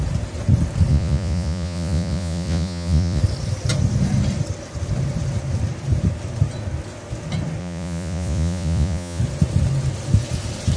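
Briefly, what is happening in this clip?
Salmon steaks sizzling on a charcoal grill grate as a metal spatula flips them, with a few sharp clicks over the steady sizzle.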